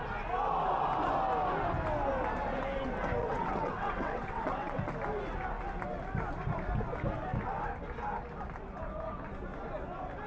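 Spectators at a small football ground shouting together, loudest about half a second in as a goalmouth chance is scrambled and missed. The crowd noise then falls away into scattered shouts and voices.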